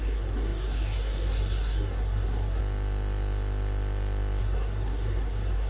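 A steady low hum with many overtones, unchanging throughout, with a few faint high chirps about a second in.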